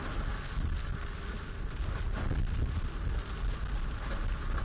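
Steady road and wind noise from a vehicle driving on a dirt road: a heavy low rumble with wind buffeting the microphone.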